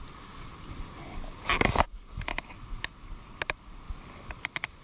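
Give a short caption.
Wind and sea on a body-worn action camera, a steady wash, with scattered knocks and scrapes of hands and feet on rough rock.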